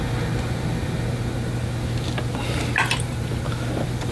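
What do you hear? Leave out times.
Steady low hum of room tone.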